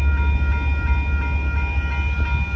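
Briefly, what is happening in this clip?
Railroad grade crossing warning bell dinging steadily over a low rumble.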